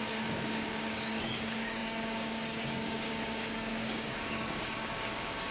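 Horizontal cardboard baler's hydraulic power unit running: a steady, even whirring machine noise with a low hum that fades about three-quarters of the way through.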